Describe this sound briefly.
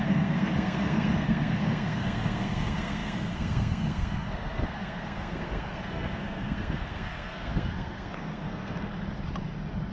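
LS MT342 compact tractor's diesel engine running steadily under load while working snow, its pitch rising and falling a little.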